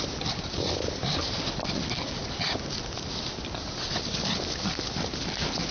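Dogs playing in snow: irregular crunching and scuffling of paws, with a short, sharp, single-pitched sound about one and a half seconds in.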